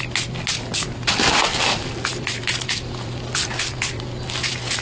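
Packaging of a mail-order parcel rustling with many scattered sharp crackles as it is handled and opened.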